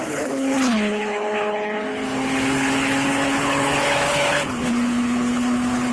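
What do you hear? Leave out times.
Two-rotor 13B peripheral-port rotary engine of a Mazda RX-4 race car running hard at high revs, its pitch climbing and falling with the throttle and dropping sharply several times at gear changes and corners.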